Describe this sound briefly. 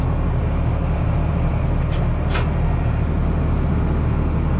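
Farm tractor engine running steadily while under way.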